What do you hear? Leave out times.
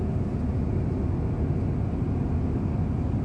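Cabin noise of a Volgabus 4298.G4 city bus under way: the engine and running gear make a steady low drone with a constant hum that wavers slightly, plus a few faint light rattles.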